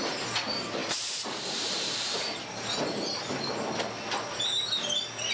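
Sawmill lumber stacker and its machinery running: a continuous mechanical clatter of knocks and banging boards over a low steady hum, with metal squeals about four seconds in. A burst of hiss comes a little over a second in.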